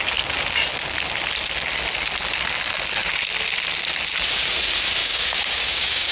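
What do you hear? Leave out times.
Open wood fire crackling and hissing under food cooking over it, first steaks on a grill grate.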